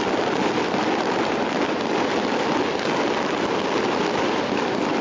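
Fireworks display going off: a dense, continuous crackle of many small pops and bursts at a steady loudness, with no single big bang standing out.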